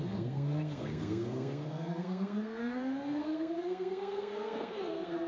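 Sport motorcycle engines revving in quick blips at the start line, then launching hard: a long rising engine whine as they accelerate away, with an upshift drop in pitch about four and a half seconds in before it climbs again.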